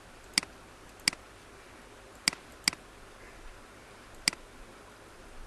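Five single clicks of a computer mouse, spaced unevenly over a few seconds.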